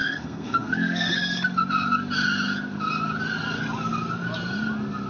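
A motor scooter jammed under the front of a moving pickup truck is dragged along the asphalt. It makes a sustained, wavering screech of scraping over a low steady hum, easing slightly near the end.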